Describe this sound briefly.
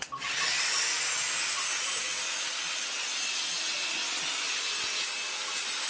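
Hand-held sheep blade shears snipping through fleece in a quick run of sharp clicks.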